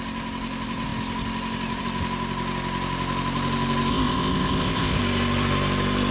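Motorcycle-and-sidecar engine running steadily at low speed as it comes up and passes close by, growing louder toward the end.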